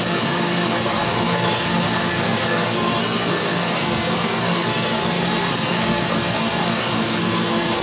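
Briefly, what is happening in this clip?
Electric stand mixer running at high speed, its wire whisk whipping Italian meringue in a stainless steel bowl as the syrup-cooked meringue cools: a steady motor whir.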